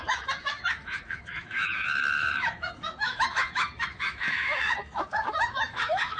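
Siberian husky yowling and whining in high-pitched cries, with one long cry about one and a half seconds in and shorter gliding ones later, over many short clicks and clatters.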